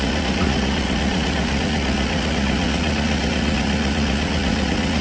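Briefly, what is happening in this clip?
Kubota tractor's diesel engine running steadily while its front-end loader holds a raised load.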